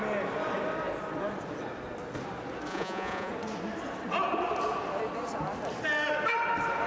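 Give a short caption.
People shouting and calling out in a large, echoing sports hall.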